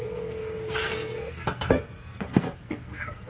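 Phone ringback tone of an outgoing call, heard over speakerphone: one steady ring about two seconds long that then stops. It is followed by a brief hiss and a few clicks and knocks.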